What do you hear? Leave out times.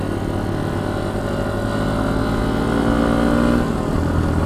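Hero XPulse 200's single-cylinder engine pulling the motorcycle up a mountain climb.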